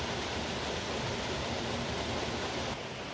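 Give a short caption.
Nanayo Falls, a waterfall, with its water rushing steadily.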